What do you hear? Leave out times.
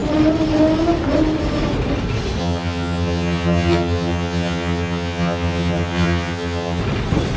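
Old electric tram running slowly along street rails: a steady low rumble with the clatter of its steel wheels on the track.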